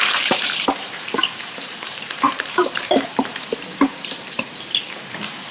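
Chopped onions and curry leaves sizzling in hot oil with fennel seeds in a frying pan, loud at first as they go in, then settling to a softer hiss with scattered pops and clicks as a wooden spatula stirs them. The sound cuts off suddenly near the end.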